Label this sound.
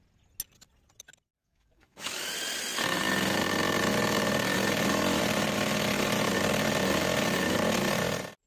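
cutting disc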